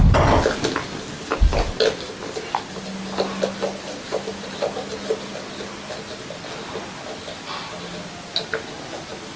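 Metal hand tools clanking near the start, then faint small clicks and scrapes as the pump's diaphragm cap nut is unscrewed by hand.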